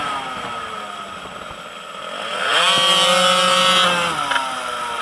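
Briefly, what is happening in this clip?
Small two-stroke pocket-bike engine (a Blata-replica minimoto) revving high on a racing lap. Its pitch drops off into each corner and screams back up as the throttle opens, several times over.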